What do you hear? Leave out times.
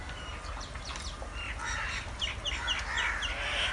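Crows cawing several times.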